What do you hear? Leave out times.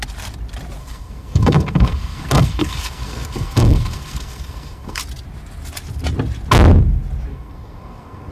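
Car door knocks and bangs, four in all.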